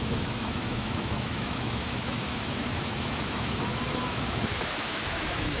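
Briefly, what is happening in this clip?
Steady rushing road and wind noise inside a moving car's cabin, heaviest in the low end, with a faint engine hum underneath.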